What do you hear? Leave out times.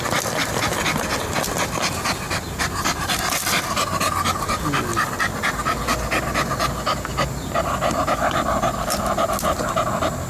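Poodle-type dog digging in loose soil with its front paws: quick, repeated scratching and scraping of claws in dirt, mixed with steady panting from a tired dog.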